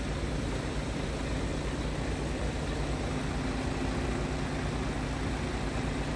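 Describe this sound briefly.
Scania R truck's diesel engine idling steadily.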